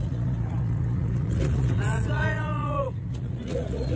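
A three-wheeled rickshaw running while being ridden in, a steady low drone of motor and road rumble heard from on board. About halfway through, a person's voice calls out for about a second, falling in pitch at the end.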